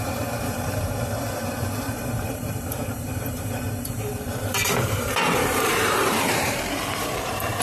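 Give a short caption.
Handheld gas torch hissing steadily as it lights diesel fuel in the burner pot of a waste-oil heater.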